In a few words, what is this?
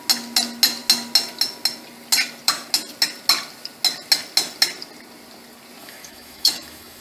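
skimmer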